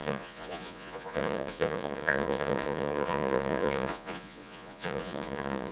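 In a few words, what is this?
stick blender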